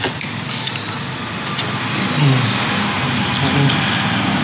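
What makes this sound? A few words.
vehicle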